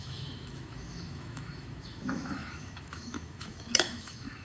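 Eating sounds: scattered small clicks of utensils and food, a brief louder noise about two seconds in and one sharp click just before the end, over a low steady hum.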